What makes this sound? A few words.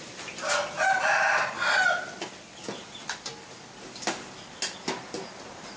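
rooster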